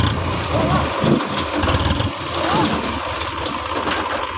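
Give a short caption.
Massey Ferguson tractor's diesel engine running with an even pulsing beat while its hydraulic tipping trailer is held raised to dump soil.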